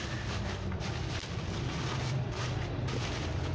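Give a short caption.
Plastic packaging rustling and crinkling as hands handle and unwrap a parcel.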